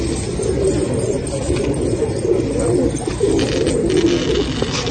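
A flock of domestic pigeons cooing, many overlapping coos at once.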